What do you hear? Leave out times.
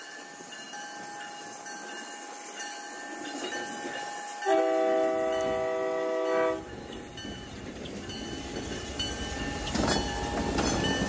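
Florida Central Railroad EMD GP9RM diesel locomotive 7063 sounding its multi-chime horn in the grade-crossing pattern: long, long, short, long. Under the horn.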